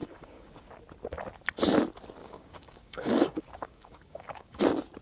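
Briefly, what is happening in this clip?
A person eating rabokki close to the microphone: about five short, noisy slurps and chews of ramen noodles and rice cakes, with quiet gaps between them.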